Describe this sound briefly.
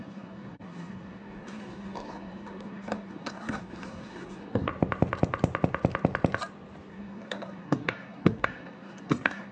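Metal tools and parts being handled, clinking and knocking now and then.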